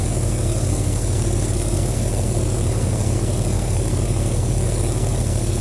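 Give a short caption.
Propeller engine of a Yak-52-type plane idling steadily on the ground while its smoke system runs.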